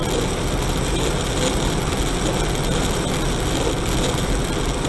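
Steady driving noise of a car as a dashcam records it: an even engine and road rumble, heaviest in the low range.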